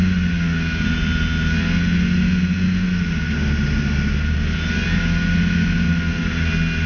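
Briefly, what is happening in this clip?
Snowmobile engine revving up and down in repeated swells.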